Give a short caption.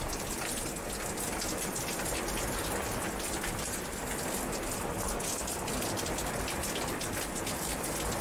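Steady rain falling, a dense even hiss full of fine drop impacts.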